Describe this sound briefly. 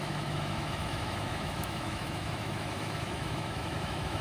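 David Brown 995 tractor's three-cylinder diesel engine running steadily at an even speed.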